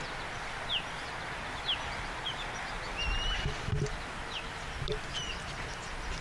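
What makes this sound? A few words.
birds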